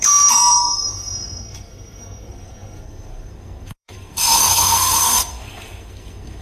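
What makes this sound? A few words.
doorbell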